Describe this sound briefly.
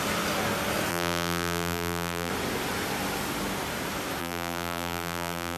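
Street traffic.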